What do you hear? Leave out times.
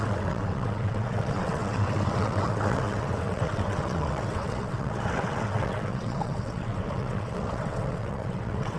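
Steady wind noise on the microphone over a continuous low rumble of harbour ambience, with no distinct events.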